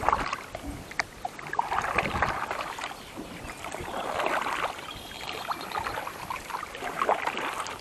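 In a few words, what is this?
paddle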